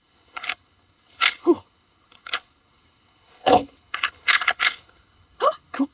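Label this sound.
pistol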